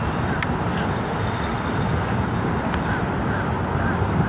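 Double-stack container train cars rolling past, a steady rumble of steel wheels on the rails, with two sharp clicks about two-thirds of a second and three seconds in.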